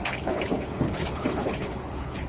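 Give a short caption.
Cabin running noise of the YUFUIN NO MORI diesel railcar under way: a steady low rumble with irregular clicks and knocks.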